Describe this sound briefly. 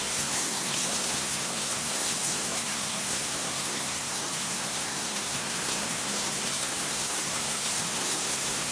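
Gentle rain falling steadily: an even hiss with faint scattered taps of individual drops.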